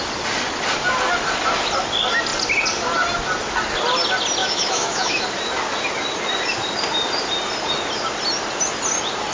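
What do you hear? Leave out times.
Several wild birds calling.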